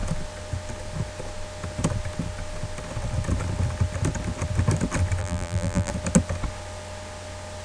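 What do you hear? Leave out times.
Typing on a computer keyboard.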